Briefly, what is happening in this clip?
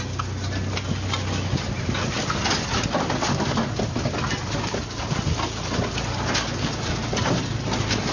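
ATV engine running steadily as a low hum, with scattered clicks and rattles on top.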